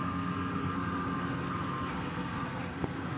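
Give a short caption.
Towboat's diesel engines running steadily as it pushes a crane barge past at close range: a loud, even drone with a constant higher whine on top.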